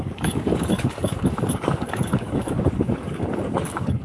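Motorcycle engine running while riding over a bumpy dirt track, with many small irregular knocks and rattles over the engine sound.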